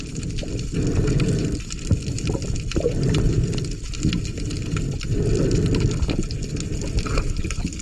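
Sea water rushing and sloshing in low, uneven surges about once a second.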